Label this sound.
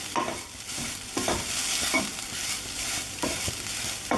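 stirring food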